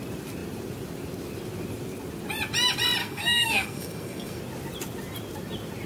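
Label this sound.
rooster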